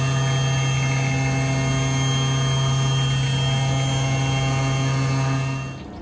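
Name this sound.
CNC mill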